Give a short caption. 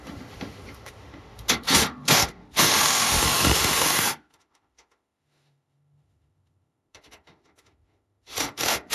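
Cordless power driver with a socket extension running fender flare bolts in, in two rounds.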